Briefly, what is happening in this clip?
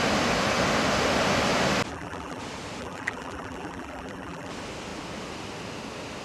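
Waterfall rushing steadily over rock ledges into a pool.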